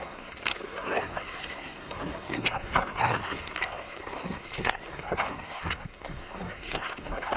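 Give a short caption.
Kayak paddle strokes in calm river water: irregular splashes and drips from the paddle blades, over a steady wash of moving water.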